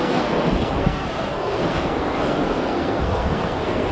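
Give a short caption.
Ocean surf washing in over the shallows as a steady rush of noise, with wind buffeting the microphone.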